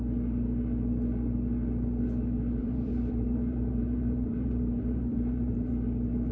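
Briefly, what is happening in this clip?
Steady low machine hum with one strong, even tone, like a motor or appliance running.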